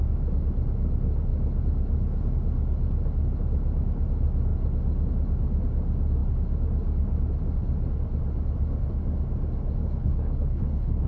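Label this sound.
bus engine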